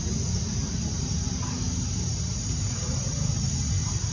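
Steady high-pitched drone of insects, unchanging throughout, over a low steady rumble.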